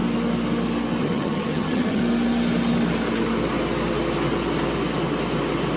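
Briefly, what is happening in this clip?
Ninja countertop blender running steadily, grinding dog food, rice, pumpkin and milk replacer into a thick puppy mush.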